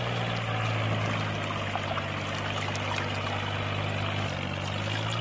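Two thin streams of water pouring from a miniature model pump's spouts into a shallow puddle, a continuous splashing hiss, over a steady low hum that drops slightly in pitch about four seconds in.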